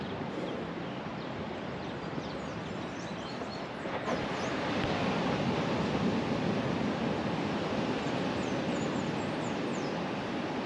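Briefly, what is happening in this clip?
Surf breaking on a beach.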